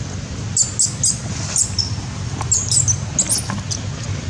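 Newborn long-tailed macaque squeaking: about ten short, very high-pitched squeaks in quick, irregular succession, over a steady low hum.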